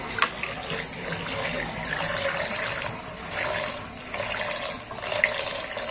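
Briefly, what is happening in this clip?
Water in a sink basin swished around by hand with a silicone spatula, in rhythmic sloshes.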